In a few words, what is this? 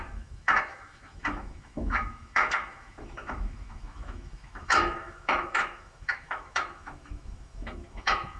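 rooster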